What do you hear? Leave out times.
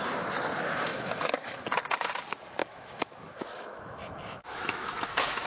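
Skateboard wheels rolling on concrete, a steady grainy rumble broken by sharp clacks of the board's tail and landings.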